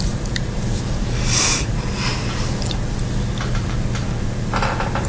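Steady low hum and hiss in a small room, with short breaths or sniffs a little after a second in and again near the end.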